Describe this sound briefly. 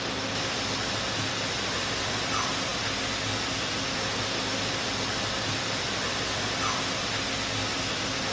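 A steady hum over an even hiss.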